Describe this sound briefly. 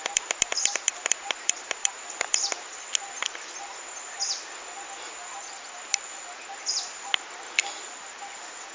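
Forest sounds of scattered bird chirps over a faint steady insect drone.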